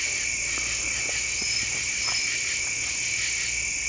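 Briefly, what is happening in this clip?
Night chorus of insects trilling steadily.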